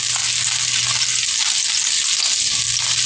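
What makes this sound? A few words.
frying pan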